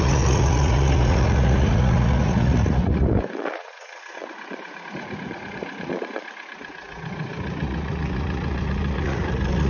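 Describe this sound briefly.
Farmtrac Atom 30 mini tractor's diesel engine running while the tractor is driven in tight circles.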